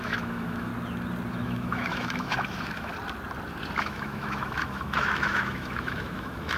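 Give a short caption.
Outboard motor idling steadily.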